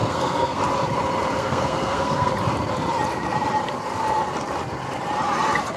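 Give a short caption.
Sur-Ron X electric dirt bike riding over grass, its motor and freshly replaced drive chain giving a steady whine.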